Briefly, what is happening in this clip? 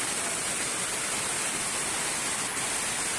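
Heavy rain pouring down, a steady dense hiss of downpour.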